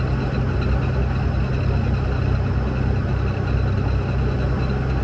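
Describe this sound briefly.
CME-750X drill rig's engine and hydraulics running steadily while the rotary drill head turns.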